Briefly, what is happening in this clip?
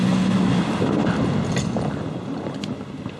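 2004 Ford Explorer's engine running steadily as the SUV drives its front-mounted snow plow blade through snow, with a rushing swell early on and a few sharp clicks.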